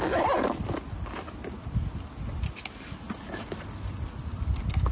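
A zip being drawn shut on a small nylon pouch in the first second, then quiet handling with a few sharp plastic clicks as its side-release buckles are fastened, the loudest near the end.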